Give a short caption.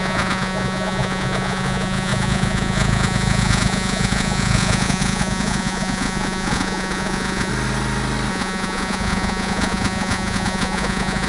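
Husqvarna Rider 17 AWD ride-on mower's engine running steadily under load, powering a front rotary sweeper brush that is throwing snow.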